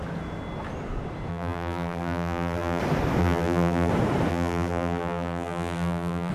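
Rushing water and wind on the microphone over a steady low hum. The rush swells to its loudest about three to four seconds in, then eases.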